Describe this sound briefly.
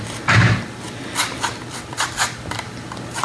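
Kitchen knife cutting into a large apple held in the hand: faint, scattered short scrapes and snicks of the blade through the skin and flesh.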